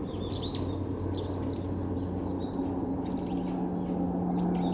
Garak-ro, Gimhae-si, 韓国 - Birds singing
Birds singing, Traffic Sound, Aircraft flying through
Zoom H2n MS+XY
Gimhae, Gyeongsangnam-do, South Korea